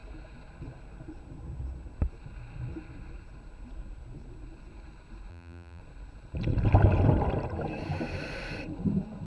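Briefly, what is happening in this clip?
A scuba diver breathing through a regulator underwater.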